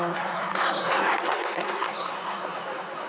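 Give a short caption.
A steady machine hum with many evenly spaced overtones.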